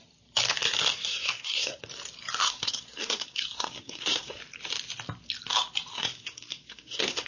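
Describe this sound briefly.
Close-up crunching and chewing of candied mandarin orange tanghulu: the hard, crispy sugar shell cracking between the teeth in rapid sharp crunches.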